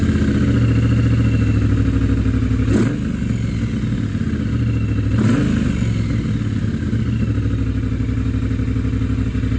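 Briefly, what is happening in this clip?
Triumph Bobber's parallel-twin engine idling through a Jekill & Hyde valved exhaust.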